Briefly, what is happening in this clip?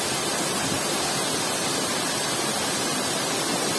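Small waterfall pouring down stepped rock ledges into a shallow rocky pool: a steady, even rush of falling water.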